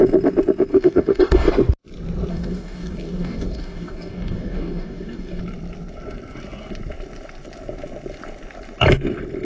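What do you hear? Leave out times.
Underwater sound picked up by a camera in a housing on a night dive.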